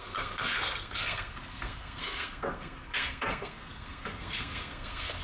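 A handful of light knocks and metallic clinks spread through, from tools and metal car parts being handled during suspension work.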